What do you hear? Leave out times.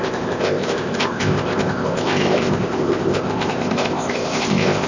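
Inside a moving city bus.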